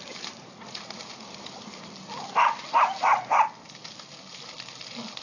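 Puppy barking four quick times in a row, about halfway through, over the steady hiss of a lawn sprinkler's spray.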